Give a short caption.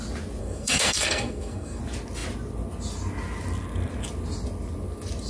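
Thin disposable plastic gloves crinkling as the hands squeeze a halved lemon over a bowl of flour dough.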